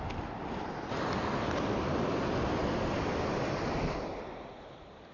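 Surf washing onto a sandy beach: a wave rushes in, holds for a few seconds and fades away about three and a half seconds in. Wind buffets the microphone underneath as a low rumble.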